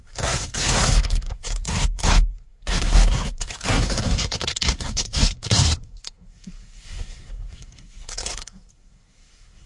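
Fabric rustling and scraping close to the microphone as a person in a padded jacket shifts about: a dense run of irregular bursts for about six seconds, then fainter, scattered rustles.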